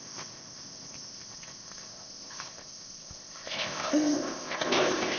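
Thin plastic floor sheeting rustling and crackling under a body sliding and rolling across it, starting about three and a half seconds in after a quiet stretch. A short low-pitched tone sounds in the middle of the rustling.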